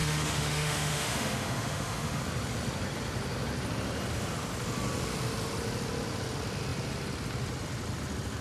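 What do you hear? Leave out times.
Motorcycle engines running.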